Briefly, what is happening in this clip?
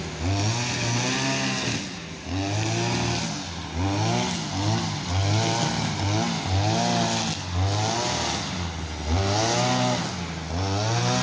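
Petrol brushcutter engine revving up and falling back over and over while cutting weeds and grass.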